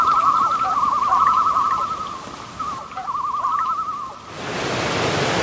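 Common loon giving its tremolo call, a rapidly wavering call repeated in several bouts. It breaks off about four and a half seconds in, and a steady hiss takes over.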